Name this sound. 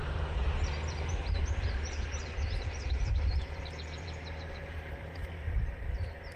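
birds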